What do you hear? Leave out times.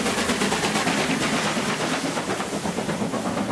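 SAR Class 15F 4-8-2 steam locomotive working hard uphill with a passenger train, its fast exhaust beats growing louder as it approaches.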